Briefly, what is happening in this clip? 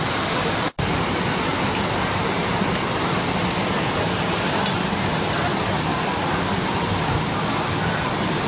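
Steady sizzling hiss of meat and chicken frying on a teppanyaki steel griddle.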